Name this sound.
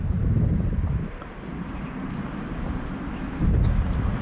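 wind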